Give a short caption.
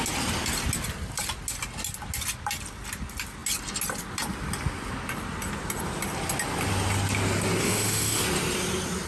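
Utensils clicking and knocking in a mortar as a Thai papaya salad is pounded and mixed, in quick irregular clusters.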